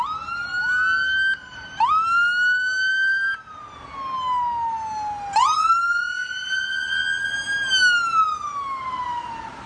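Police car siren: a rising whoop that cuts off sharply, then two long wails that each climb quickly, hold and slowly fall away.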